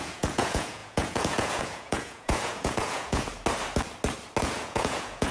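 Consumer fireworks going off in a rapid, irregular string of sharp bangs, about four a second, with a louder bang near the end.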